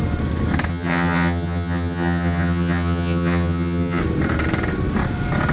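Yamaha RX-King's 135 cc two-stroke single-cylinder engine running at low revs through its stock-style aftermarket exhaust, amid the engines of many other motorcycles in slow, crowded traffic.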